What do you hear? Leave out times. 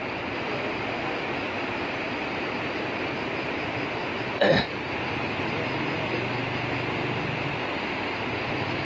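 Steady rush of muddy floodwater flowing through a landslide-hit valley.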